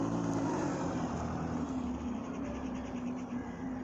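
A vehicle's engine or motor hum fading away over about the first second, leaving a quieter steady low hum.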